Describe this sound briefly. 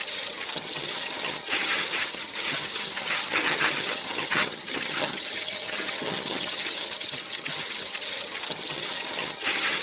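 Wrapping paper being torn and crumpled off gift boxes by several hands: continuous crackling, rustling paper with louder sharp rips.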